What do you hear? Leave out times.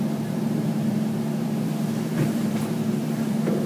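A steady low hum in a quiet room, even throughout.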